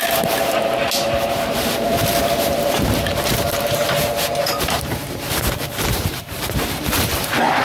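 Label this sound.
dog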